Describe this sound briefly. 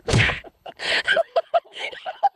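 A dog scrambling in and out of a plastic pet carrier: rapid clattering and knocking against the crate and its wire grille door, with three heavier thumps spread through it.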